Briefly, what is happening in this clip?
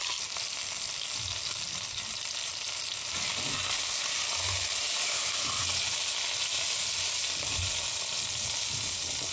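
Roe deer leg searing in hot olive oil in an enamelled cast-iron pan.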